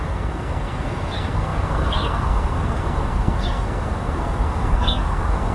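Steady rumbling wind noise on the microphone across open farmland, with a small bird giving short, high, falling chirps every second or so.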